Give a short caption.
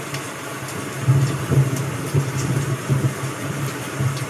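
Steady rain-sound ambience with faint scattered ticks.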